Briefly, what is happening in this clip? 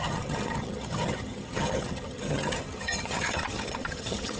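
Honey bee colony buzzing, with scattered knocks and scrapes as stones and comb are handled at the nest opening.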